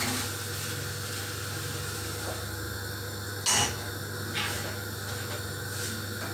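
One sharp clank of a steel pot knocked on the gas stove, about three and a half seconds in, with a couple of lighter knocks of cookware around it over a low steady hum.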